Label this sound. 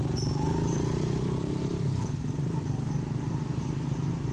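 engine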